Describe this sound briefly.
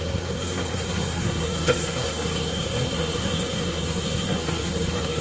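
Philips-Norelco EL3586 reel-to-reel tape recorder in rewind.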